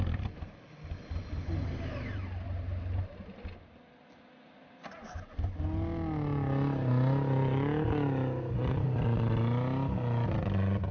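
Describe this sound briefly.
4x4 off-road vehicle's engine revving loudly, its pitch rising and falling again and again.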